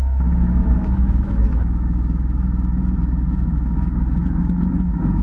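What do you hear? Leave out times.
Side-by-side UTV engine running under way on a trail as a steady low rumble.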